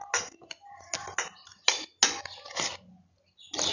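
A metal spoon clinking and scraping against a bowl while stirring a thin flour batter, a series of sharp clinks. Near the end, water is poured into the batter.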